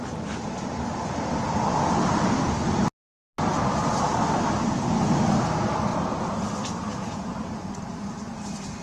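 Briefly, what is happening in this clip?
A road vehicle passing.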